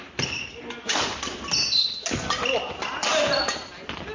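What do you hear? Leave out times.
Badminton doubles rally in a large hall: repeated sharp cracks of rackets hitting the shuttlecock and thuds of footsteps on a wooden gym floor, echoing, with players' voices calling out in between.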